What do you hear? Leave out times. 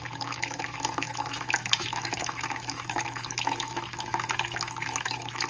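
A thin stream of tap water running into a plastic bowl of water in a sink, with irregular splashing as a violet lovebird bathes and flaps in the bowl.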